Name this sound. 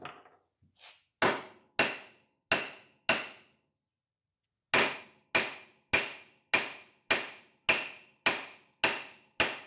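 ferrule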